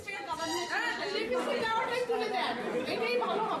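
Several women talking at once: overlapping conversational chatter in a room.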